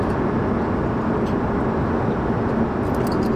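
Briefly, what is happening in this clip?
Steady rushing cabin noise of a four-engined Airbus A340-300 in cruise.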